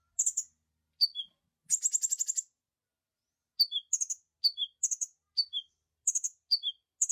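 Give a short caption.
Crimson sunbird calling.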